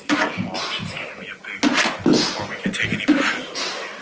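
Knocks and rustles of a handheld phone being carried quickly through a carpeted room, with footsteps and breathing close to the microphone; the loudest bumps come about two seconds in.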